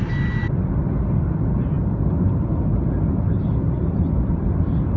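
Steady low rumble of a car driving at speed, road and engine noise heard from inside the cabin. At the very start a last reversing-alarm beep sounds before the rumble alone continues.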